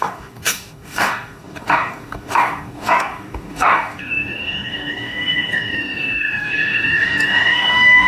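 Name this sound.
knife chopping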